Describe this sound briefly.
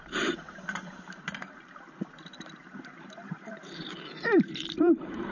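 A scuba diver breathing underwater through a regulator.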